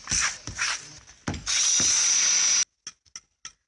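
Tool sounds from laying AAC concrete blocks: two short scraping strokes, then a louder steady noise lasting about a second that cuts off suddenly, followed by a few faint clicks.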